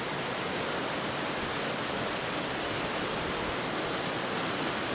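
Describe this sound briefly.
Small waterfall cascading over boulders in a forest stream: a loud, steady rush of falling and churning white water.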